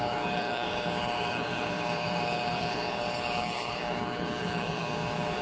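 Corded electric hair clippers running with a steady hum while being pushed over the scalp to shave off hair.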